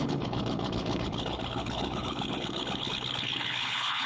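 Diesel pickup truck engine running just after starting, heard at the exhaust, with a fast even pulse of firing strokes. About a second in, a steady higher hiss comes in as the low engine tones weaken.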